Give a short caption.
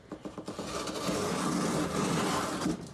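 Box cutter blade slicing along the packing tape on a cardboard shipping box: two long scraping strokes.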